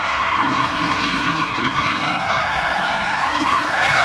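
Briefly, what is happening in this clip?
A car engine revving up and down hard while its tyres squeal and skid, as in a drifting or burnout display.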